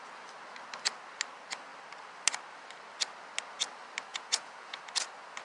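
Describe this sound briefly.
The small ferrocerium fire-starter rod of an Ozark Trail 6-in-1 multitool is struck again and again against the tool's knife blade.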